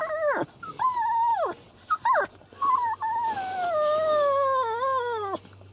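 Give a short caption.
A dog whining: several short, high-pitched whines that fall in pitch.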